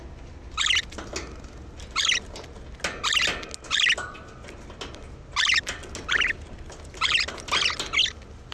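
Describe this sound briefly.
Budgerigars chirping.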